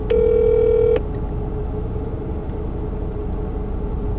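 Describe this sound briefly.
Ringback tone of an outgoing phone call on a smartphone's speakerphone.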